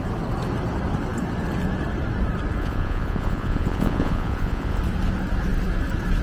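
Steady city ambience: a low hum of traffic, with light footsteps on the alley pavement.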